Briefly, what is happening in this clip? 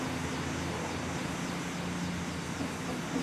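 An engine runs steadily over a constant hiss.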